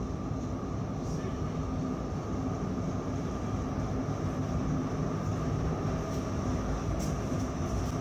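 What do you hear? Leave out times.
Interior running noise of a 1970s DÜWAG Pt-Wagen articulated tram under way: a steady mix of traction-motor and gear tones over the rumble of wheels on rail, with a few faint clicks and rattles.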